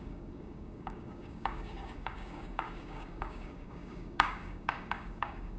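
Chalk writing on a blackboard: a string of short taps and scrapes as digits and symbols are written, the sharpest stroke a bit past the middle, followed by a quick cluster of taps near the end.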